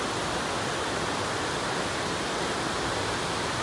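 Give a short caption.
Steady rush of water from Fukiware Falls, a wide, low waterfall, and the rapids pouring over its bedrock riverbed.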